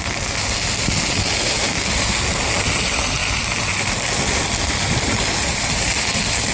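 Pieces of chicken sizzling in a little oil in a stainless steel sauté pan, a steady hiss as they finish cooking through.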